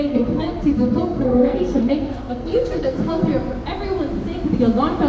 London Derry Street - Extinction Rebellion demonstration
Extinction Rebellion demonstration: Requiem for a Dead Planet “Newspapers – Tell the Truth”
In London – outside Northcliffe House, Derry Street, which is where the Independent, The Daily Mail, The Mail on Sunday, London Live, the Evening Standard and the Metro are all based.
Greater London, England, UK, 19 July 2019